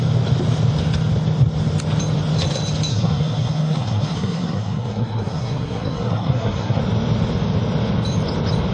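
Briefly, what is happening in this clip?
A tracked excavator's diesel engine runs steadily under load while the excavator digs a trench, with scattered knocks and clatter from the bucket working in soil and rock.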